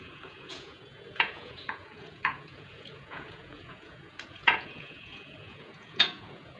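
Eating mango chutney by hand: a scatter of short, sharp wet smacks and clicks from mouth and fingers. The loudest come a little past four and a half seconds in and again near the end.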